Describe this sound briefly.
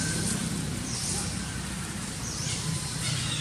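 A steady low hum of a distant engine.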